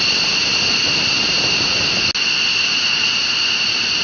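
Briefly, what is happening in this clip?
F-15E Strike Eagle's jet engines running at low power on the ground.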